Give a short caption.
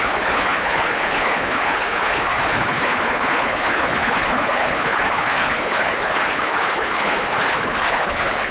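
Concert-hall audience applauding loudly and steadily.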